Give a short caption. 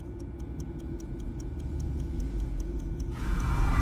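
Steady clock-like ticking over a low hum.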